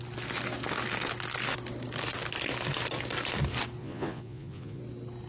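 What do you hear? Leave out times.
Thick whipped slime being squeezed out of plastic piping bags.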